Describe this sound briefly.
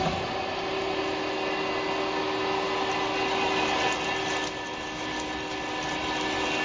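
Two-spindle CNC plate drilling machine running with a steady whine.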